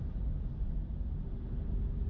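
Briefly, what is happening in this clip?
Steady low rumble of a car driving slowly, heard from inside its cabin: its own engine and tyres, with a semi-trailer truck running in the next lane.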